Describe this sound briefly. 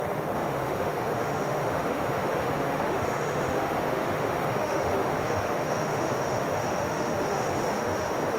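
Steady wind in pine trees, with a small bird singing over it: a couple of single high notes.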